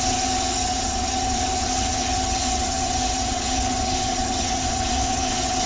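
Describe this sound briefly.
Hot air rework station blowing a steady hiss of hot air, with a constant fan whine underneath, as it heats a surface-mount chip to melt its solder for removal.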